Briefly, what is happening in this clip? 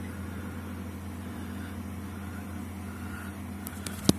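Steady low electrical-sounding hum.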